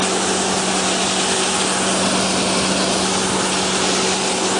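AVA Evolution P80 electric pressure washer running, its stubby gun on the wide fan setting spraying water onto a car's paintwork: an even, steady hiss with a steady hum underneath.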